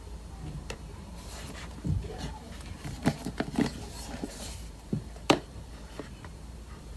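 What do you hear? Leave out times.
White cardboard AirPods retail boxes being handled: faint rubbing and sliding of cardboard.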